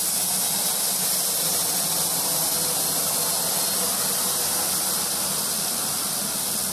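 Embraer A-29 Super Tucano's PT6A turboprop engine running with the propeller turning as the aircraft taxis, a steady, loud turbine hiss.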